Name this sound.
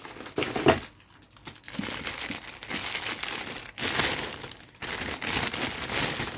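plastic bag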